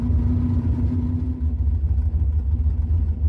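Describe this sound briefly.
Small-block Chevy V8 of a drag-race Camaro heard from inside the cabin, running at low speed with a steady low rumble.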